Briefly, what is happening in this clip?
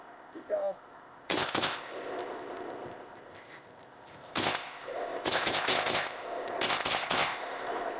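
M4 carbine firing .223 rounds: a few spaced single shots.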